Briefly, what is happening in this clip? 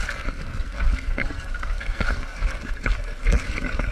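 River water sloshing and splashing around a camera held half-submerged at the surface, with a dense, irregular crackle and low rumble.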